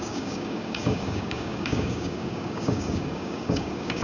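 Chalk writing on a blackboard: short scratchy strokes with a few sharp taps of the chalk as digits are written.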